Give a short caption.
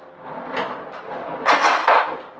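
A kitchen drawer opened and rummaged through, with rattling and knocking of utensils.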